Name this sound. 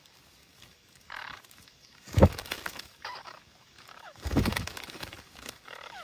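parakeet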